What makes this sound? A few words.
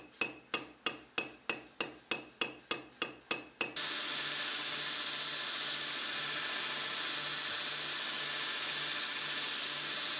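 grinder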